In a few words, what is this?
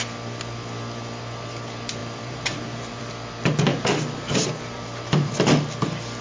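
plastic toy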